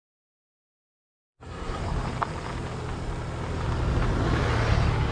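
Dead silence for about the first second and a half, then steady low-pitched road noise while riding, growing a little louder about four seconds in.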